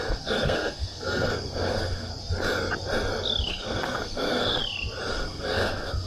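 A runner's heavy, rhythmic breathing close to the microphone, about two breaths a second, with footfalls ticking between the breaths. A faint high, falling chirp recurs every second or so.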